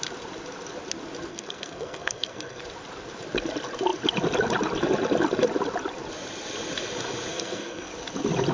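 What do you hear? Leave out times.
Scuba diver breathing through a regulator underwater.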